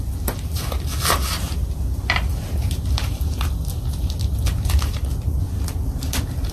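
Plastic sausage packaging crinkling and rustling as the cut pieces are handled and pulled out of the wrap, with a few sharper clicks among the rustles.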